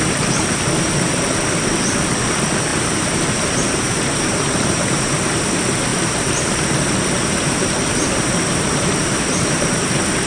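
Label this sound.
insects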